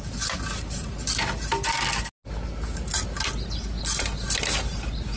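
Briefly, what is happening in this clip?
A machete working thin bamboo strips: a run of sharp, irregular clicks, knocks and scrapes as the blade splits and shaves the bamboo. Later comes a steady rush of flowing river water.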